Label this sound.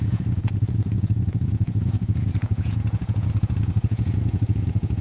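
ATV engine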